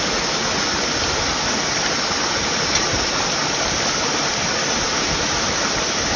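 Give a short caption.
Shallow stream running steadily over rocks.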